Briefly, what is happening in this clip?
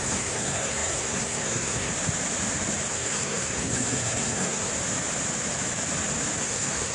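Large terraced waterfall: a steady, loud rush of falling water, an even hiss with no breaks.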